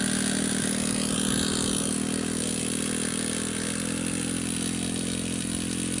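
Small single-cylinder motorcycle engine from a scrapped TVS bike, running steadily as it powers a homemade walk-behind mini tractor working dry soil.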